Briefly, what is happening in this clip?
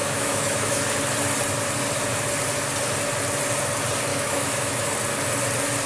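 Rotary glass-bottle washing machine running steadily: a motor hum under the hiss of its water spray nozzles as the turntable carries the inverted bottles round.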